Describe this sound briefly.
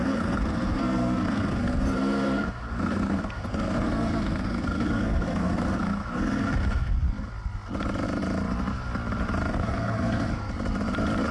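Kawasaki KDX220 dirt bike's single-cylinder two-stroke engine under riding load, its pitch rising and falling continuously as the throttle opens and closes, with several brief drops where the throttle is shut off.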